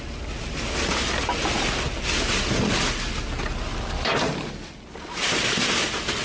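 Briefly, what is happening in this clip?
Rustling and knocking of bags and discarded items being rummaged through, over a steady low rumble.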